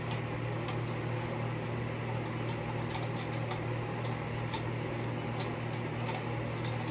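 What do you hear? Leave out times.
Small metal clicks and clinks as a ceiling fan blade's metal bracket and screws are worked loose from the fan's motor housing.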